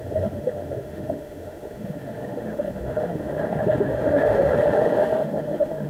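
Underwater ambience heard through a camera housing, with a rushing swell of scuba exhaust bubbles from a regulator that builds over the second half and fades near the end.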